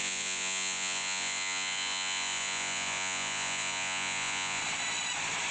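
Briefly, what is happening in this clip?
Sawmill bandsaw running steadily and ripping a teak slab into boards: a loud, unbroken machine hum with the hiss of the blade in the wood.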